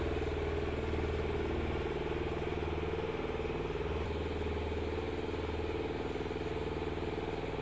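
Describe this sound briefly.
Munitions lift truck's engine idling steadily, a constant low hum.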